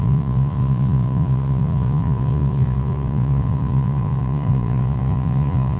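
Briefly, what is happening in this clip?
Steady cabin hum of a driverless Kelana Jaya Line LRT train standing at a station platform: an even low drone with a faint steady high whine over it, with no sound of movement.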